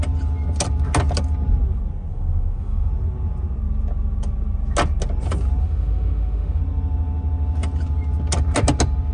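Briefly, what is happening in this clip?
GM 5.7 L TBI V8 idling steadily at about 800 rpm, no longer stalling now that a badly corroded distributor cap and rotor have been replaced.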